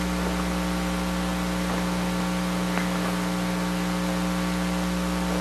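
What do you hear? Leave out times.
Steady electrical mains hum, low and even.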